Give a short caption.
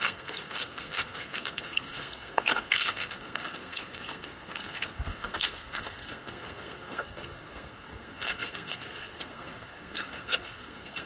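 A kitchen knife slicing fresh lemongrass stalks into thin rings on a wooden chopping block.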